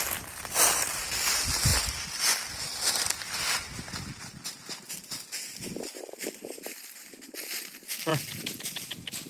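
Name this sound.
footsteps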